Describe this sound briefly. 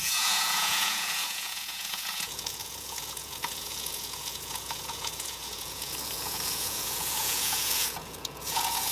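Mackerel fillet sizzling in hot oil in a frying pan.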